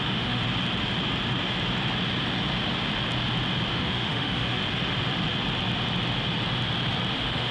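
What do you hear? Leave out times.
Cessna light aircraft's piston engine and propeller running steadily in flight, heard from inside the cabin as a loud, even drone with a strong hiss of engine and wind noise.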